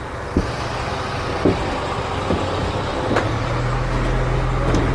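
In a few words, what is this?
engine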